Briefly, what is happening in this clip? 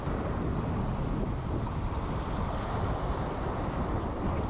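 Wind blowing across the microphone over small waves washing and splashing against the rocks of a jetty, a steady rushing noise with no break.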